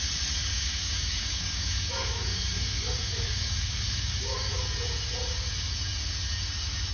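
Air hissing steadily through a digital-gauge tire inflator chuck clipped to a car tire's valve. It fades slightly and cuts off for about half a second near the end, then starts again.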